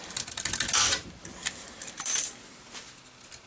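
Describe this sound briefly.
Power drill boring through a small brass crimp terminal.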